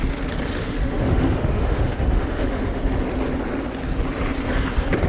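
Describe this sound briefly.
Mountain bike riding down a dirt bike-park trail: wind rushing over the microphone and tyres rolling on dirt, with a steady buzzing hum and several short drops in level.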